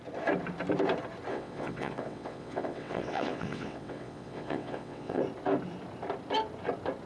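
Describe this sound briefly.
Tin snips cutting out a downspout hole in a rain gutter, with irregular snips, clicks and knocks as the gutter is handled and shifted on a wooden bench.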